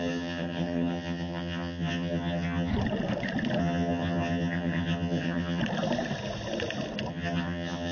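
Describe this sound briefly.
Underwater sound of a scuba diver breathing through a regulator, recorded on the camera: gurgling, bubbling exhalations over a steady rumble.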